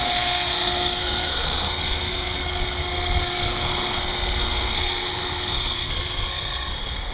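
Electric EXI 450 Pro RC helicopter, an Align T-Rex 450 Pro clone, in low forward flight: a steady high-pitched whine from its brushless motor and spinning rotors, easing slightly near the end as it moves off.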